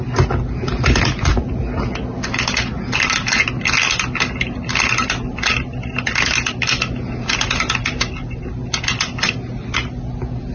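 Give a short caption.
Tin clockwork wind-up toy being wound by hand.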